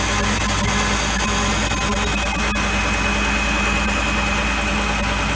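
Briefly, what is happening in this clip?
Metal-working lathe running steadily while its tool turns a POM (acetal) pulley blank, peeling off long ribbons of plastic swarf. A steady machine drone.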